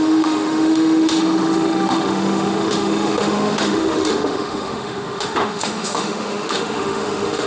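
A spoon clicking and scraping irregularly against the rim of a bowl while seasoning chicken with sauce. Under it, a steady low hum that stops about four and a half seconds in, which the cook puts down to cars outside.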